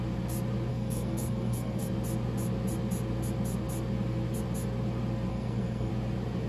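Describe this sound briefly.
Wood lathe running with a steady motor hum.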